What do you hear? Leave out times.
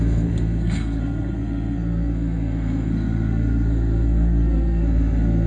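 John Deere 2025R compact tractor's three-cylinder diesel running steadily under load while dragging a landscape rake through loose dirt, with a few sharp clicks.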